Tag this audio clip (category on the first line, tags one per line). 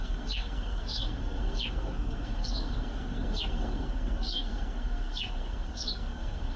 Soundscapes > Urban
field-recording
vibrations
wind
bird
geophone
contact-mic
door
urban
ambient
nature
storm
birds
rain
ambience
sound-design
weather
thunder
internal
thunderstorm
atmosphere